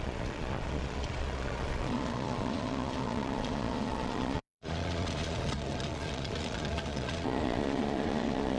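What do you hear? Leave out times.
Planter row units running through a tilled field, a steady mechanical rattle and clatter with a hum, picked up close to the machine.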